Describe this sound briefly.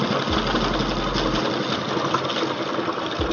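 Cricket-bat handle-wrapping machine running, spinning the bat while twine winds onto the handle.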